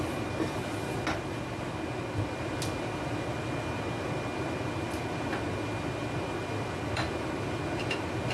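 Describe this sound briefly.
A utensil clicking and tapping against a cooking pot now and then, irregularly, while sugar is stirred as it melts, over a steady background hum.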